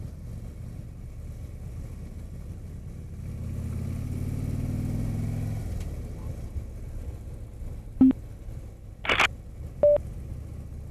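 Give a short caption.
Touring motorcycle engine running on the move, heard from the rider's seat with wind and road noise, swelling briefly as the bike accelerates.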